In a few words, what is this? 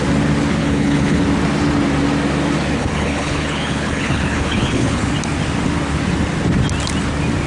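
wind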